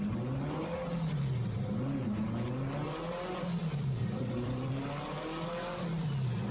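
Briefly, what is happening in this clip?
A K-swapped car's Honda K-series four-cylinder engine being revved, its pitch rising and falling several times.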